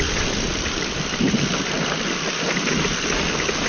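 Mountain bike riding downhill over a snow-covered trail: tyres running through snow, with small rattles and knocks from the bike frame.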